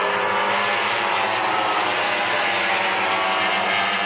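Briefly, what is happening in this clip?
Racing motorcycle engines running at high revs along the track, several engine notes overlapping and gliding slightly up and down in pitch.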